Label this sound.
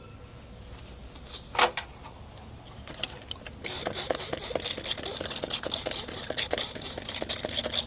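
scrubbing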